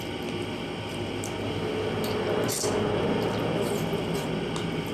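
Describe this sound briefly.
Close-miked chewing and wet mouth sounds of a person eating soft rice and sardines by hand.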